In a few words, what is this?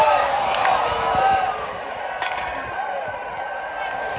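crowd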